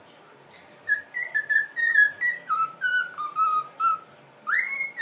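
Cockatiel whistling a string of short, clear notes starting about half a second in. The notes step from higher to lower pitch, and a louder phrase starts near the end.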